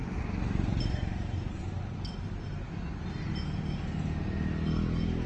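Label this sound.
elephant gear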